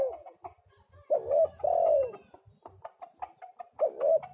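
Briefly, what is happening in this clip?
Spotted dove (tekukur) cooing.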